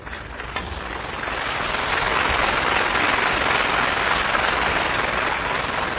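A couple of snooker ball clicks as a shot is played, then audience applause that swells after about a second and begins to die away near the end.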